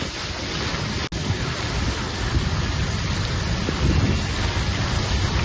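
Steady rushing noise of a car driving over a hail-covered wet road, with a low rumble of wind on the microphone. The sound cuts out for an instant just under one and a half seconds in.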